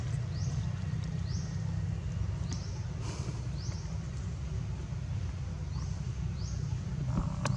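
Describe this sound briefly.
Outdoor ambience.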